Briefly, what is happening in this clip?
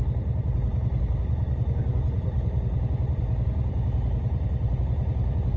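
A vehicle's engine and road noise running steadily with a heavy low rumble while climbing a mountain road.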